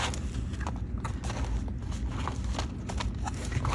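Paper pages of a handmade junk journal being flipped through one after another with the fingers: a run of soft, irregular paper flicks and taps.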